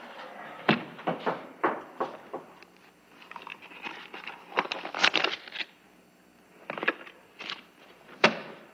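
Scattered knocks and footsteps on a wooden floor, then the handling of a leather-bound book, with a brief tearing, crackling sound about five seconds in as its binding is pulled at.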